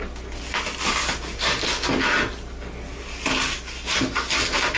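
Raw onion being sliced with a kitchen knife and the slices pushed about on a cutting board: a run of irregular crisp scraping and rustling strokes.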